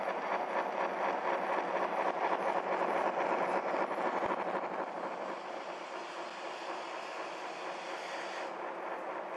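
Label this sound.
model train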